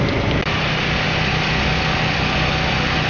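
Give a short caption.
Steady mechanical drone, like an engine running, with a low hum under a steady hiss.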